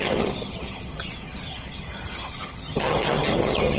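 A long bamboo pole knocking into a tree's branches, shaking the leaves in two short rustling bursts: a small one about a quarter second in and a larger one about three seconds in.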